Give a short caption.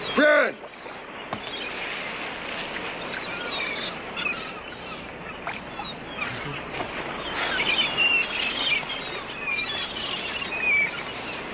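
Outdoor ambience of steady background hiss with scattered bird chirps.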